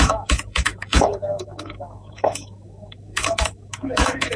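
Typing on a computer keyboard: irregular key clicks, with a short pause a little past the middle.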